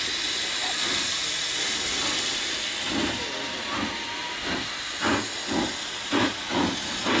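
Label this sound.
steam locomotive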